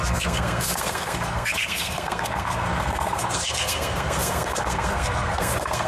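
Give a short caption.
Tennis ball struck by rackets and bouncing on a hard court in a rally, a series of sharp hits over a low steady arena background.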